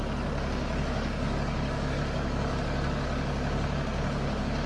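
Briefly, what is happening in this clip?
Compact utility tractor engine running steadily as the tractor drives along a trail, heard close up from the driver's seat.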